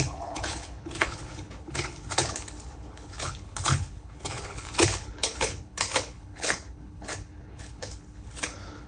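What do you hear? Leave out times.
Boning knife cutting and seaming through a beef hindquarter on a wooden block.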